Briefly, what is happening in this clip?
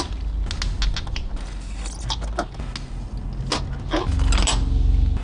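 Sharp metallic clicks and taps from a pocket knife being handled.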